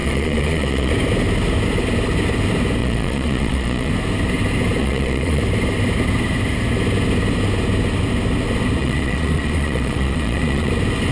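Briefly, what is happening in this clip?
Steady drone of a helicopter in flight heard from inside the cabin: engine and rotor noise with a constant high whine over a low hum.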